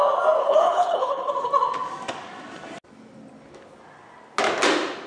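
A person laughing, cut off abruptly about three seconds in, then low room tone broken by one sudden, loud short noise near the end that fades within half a second.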